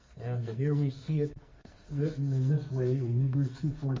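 A man talking in a low voice, with chalk scraping on a blackboard underneath as a point is written up.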